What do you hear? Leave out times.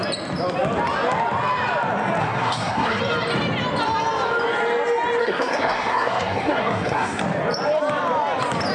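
Basketball game in a gymnasium: a ball dribbling on the hardwood court, with a steady mix of spectators' voices and shouts echoing in the hall.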